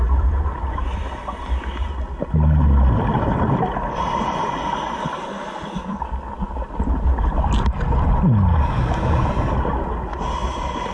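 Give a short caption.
Scuba diver breathing through a regulator underwater.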